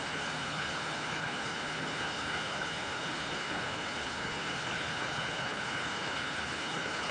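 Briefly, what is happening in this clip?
Caterpillar 6015B long-reach demolition excavator running steadily under working load: a continuous engine drone with a steady high whine over it.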